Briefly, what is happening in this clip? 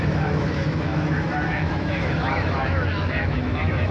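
Dirt late model race cars running at speed on a dirt oval, their V8 engines rising and falling in pitch.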